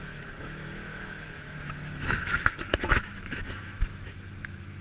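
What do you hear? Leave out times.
Side-by-side UTV engine running steadily at low speed over a rough trail, with a few sudden knocks and rattles.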